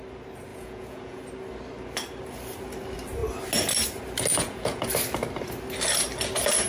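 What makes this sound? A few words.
ratchet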